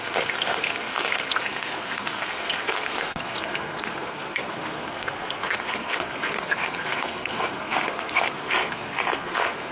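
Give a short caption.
Beaver gnawing a cottonwood trunk: quick, irregular scrapes and crunches of teeth on wood over a steady background hiss.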